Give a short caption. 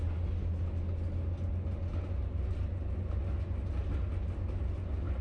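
Volvo B7TL double-decker bus under way, heard from inside the saloon: its diesel engine's steady low drone with road rumble.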